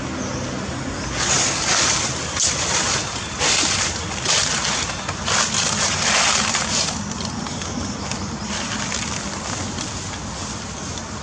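Steady outdoor background noise, broken in the middle by a run of short rustling, crunching noises, one sharp crack among them.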